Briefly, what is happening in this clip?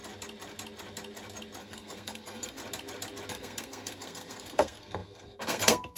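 Domestic electric sewing machine stitching a zip onto clear vinyl. It runs in three stretches.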